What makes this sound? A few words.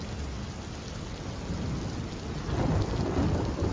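thunderstorm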